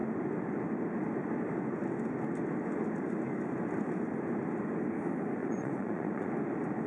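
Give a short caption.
Steady cabin noise of an Airbus A330 in flight, heard inside the cabin: an even, unbroken rumble of engine and airflow noise.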